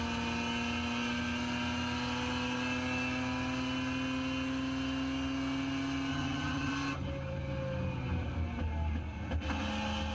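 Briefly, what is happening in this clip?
Spec RX-7 race car's rotary engine under full throttle, climbing in pitch.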